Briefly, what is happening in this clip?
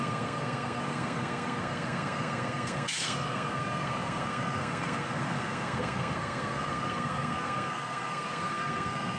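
NJ Transit ALP-46A electric locomotive standing at the platform, its equipment giving a steady hum with a steady high whine.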